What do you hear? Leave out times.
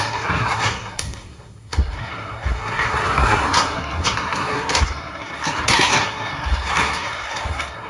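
Playmobil 4021 toy steam locomotive's motor and gears whirring as it pulls its cars along plastic track.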